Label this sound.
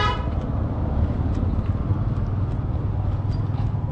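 vehicle horn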